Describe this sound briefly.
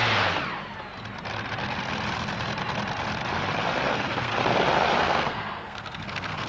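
A competition pulling tractor's engine at full power, hauling the weight sled down the track.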